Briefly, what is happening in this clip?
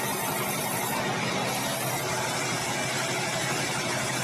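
Band sawmill running and sawing a log of bengkirai, a dense tropical hardwood, fed on the carriage: a steady mechanical noise that changes slightly in its upper part now and then.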